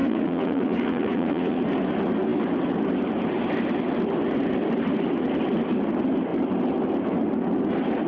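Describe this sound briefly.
Lisbon Metro ML90 train running through a tunnel, heard from inside a trailer car: a loud, steady rumble of wheels on rails.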